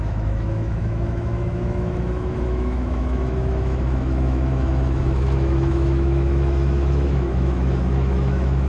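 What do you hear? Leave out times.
Dennis Dart single-deck bus engine heard from inside the passenger saloon while the bus is under way.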